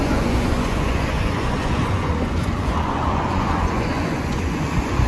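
Steady outdoor road-traffic noise: a continuous low rumble and hiss with no distinct events.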